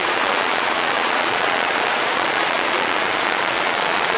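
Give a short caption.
Steady, even hiss of background noise, unchanging throughout, with no speech or distinct events.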